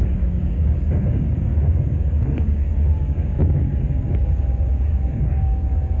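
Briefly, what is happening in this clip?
Airport people-mover train running on its guideway, heard from inside the car: a steady low rumble with a few light clicks.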